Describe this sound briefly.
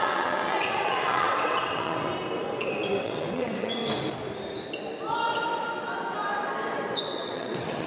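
Handball bouncing and striking the wooden sports-hall floor again and again during play, echoing in the large hall, with players and spectators calling out.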